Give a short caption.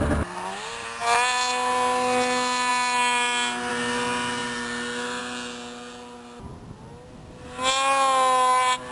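Snowmobile engines revving hard as the sleds plough through deep powder, the engine note rising and falling with the throttle. Several sleds swell loud in turn as they pass close.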